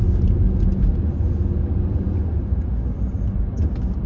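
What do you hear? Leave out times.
Car engine and tyre noise heard inside the cabin while driving: a steady low rumble with a faint hum, and a few light clicks.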